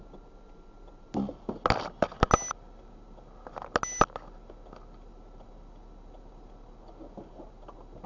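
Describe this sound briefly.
Car door being worked: sharp latch and handle clicks and knocks.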